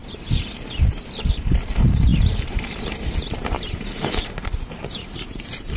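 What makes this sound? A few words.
birds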